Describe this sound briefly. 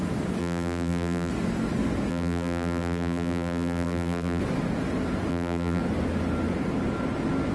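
Loud, steady machinery noise of a ship's engine room: running pumps and other plant make a low, even din, with a faint thin whine above it that comes and goes.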